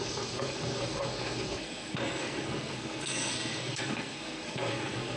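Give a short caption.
Factory workshop ambience: a steady low machine hum with sharp metallic clicks and knocks at uneven intervals.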